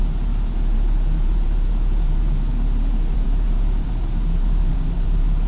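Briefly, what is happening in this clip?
Toyota 4Runner engine idling through a Flowmaster Super 40 exhaust: a steady, low exhaust rumble.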